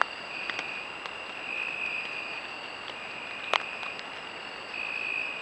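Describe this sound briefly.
Insects trilling, likely crickets.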